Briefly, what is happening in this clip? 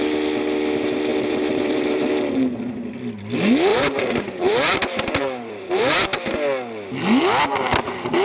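Lamborghini Aventador LP700-4's V12 through a Fi Exhaust aftermarket exhaust, revved while parked and extremely loud.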